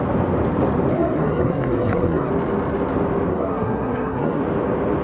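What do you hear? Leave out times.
Steady cabin noise of a car being driven.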